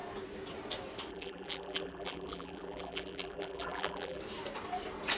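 Close-miked chewing and mouth clicks as two people eat soft pancake wraps, over a steady faint hum. Near the end come a few sharper clicks as chopsticks are picked up.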